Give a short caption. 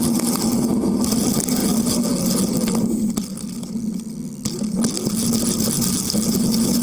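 Riding noise picked up by a camera mounted beside a bicycle's chainring.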